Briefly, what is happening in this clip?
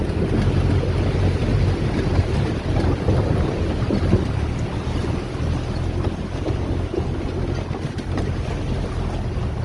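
Maruti Suzuki Gypsy engine running steadily as the vehicle drives, with scattered knocks and rattles.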